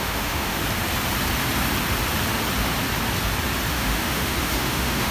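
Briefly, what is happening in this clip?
Steady rushing hiss of heavy rain and floodwater.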